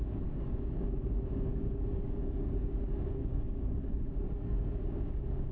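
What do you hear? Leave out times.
A Dodge Charger 3.5's 3.5-litre V6 and tyres while driving: a loud, steady rumble of road and engine noise with a steady drone over it.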